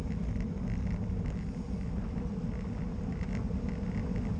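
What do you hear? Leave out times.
Steady, heavy wind rumble on a bike-mounted camera's microphone while riding at speed with a group of road cyclists.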